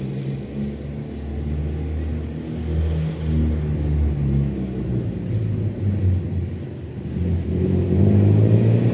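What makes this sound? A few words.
motor vehicle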